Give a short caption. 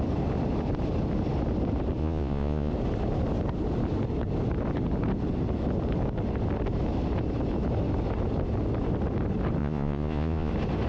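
Wind rushing over the microphone of a camera held out of the window of a moving KTM sleeper train, over the steady rumble of the carriages running on the track.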